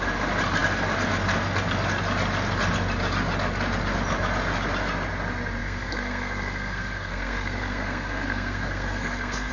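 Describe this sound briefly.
Diesel engines of heavy earthmoving machines, dump trucks and a bulldozer, running steadily with a constant low hum.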